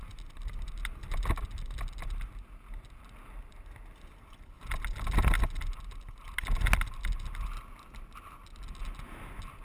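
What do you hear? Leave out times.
Mountain bike riding fast down a dry dirt singletrack: a steady rumble of wind on the microphone, with the tyres crunching and the bike rattling and knocking over bumps and rocks.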